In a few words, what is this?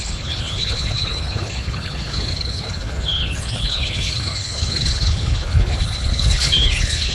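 bird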